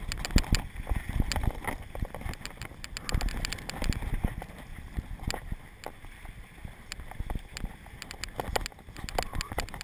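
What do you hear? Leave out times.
Downhill mountain bike riding fast down a dry dirt trail: tyres running over dirt with a constant clatter of rattles and knocks from the bike over bumps, and wind rumbling on the microphone.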